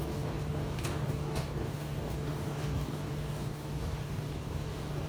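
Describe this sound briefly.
Steady low hum of laundromat machines running.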